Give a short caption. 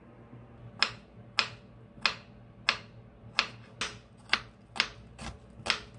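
Kitchen knife cutting vegetables on a wooden cutting board: sharp, separate knocks of the blade striking the board.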